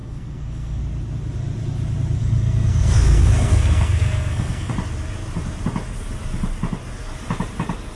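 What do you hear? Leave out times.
Passenger train on the Hudson Line.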